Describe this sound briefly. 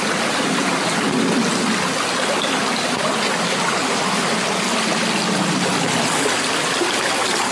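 Shallow creek running over rocks: a faint, steady rush and trickle of water.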